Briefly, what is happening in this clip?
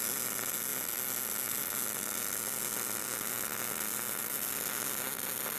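MIG welding arc running steadily as a bead is laid along a steel joint.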